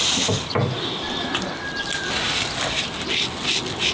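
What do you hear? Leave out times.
Salt sprinkled over raw beef chunks and onion in a cauldron.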